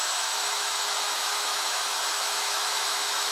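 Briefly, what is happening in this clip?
Handheld DeWalt electric router running steadily, its bit cutting into a carved wooden sign along the edges of the letters, with a constant motor whine.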